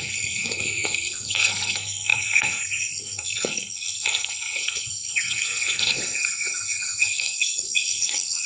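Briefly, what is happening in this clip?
Outdoor ambience.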